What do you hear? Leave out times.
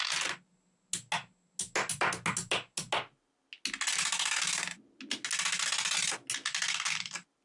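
Small steel magnetic balls clicking and clattering as they snap onto each other.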